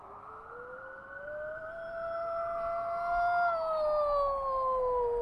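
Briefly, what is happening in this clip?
A girl imitating a siren with her voice.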